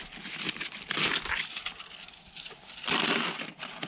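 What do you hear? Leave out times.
Rustling and crinkling of fishing tackle being handled by hand.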